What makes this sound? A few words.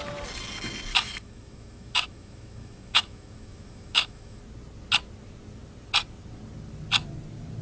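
clock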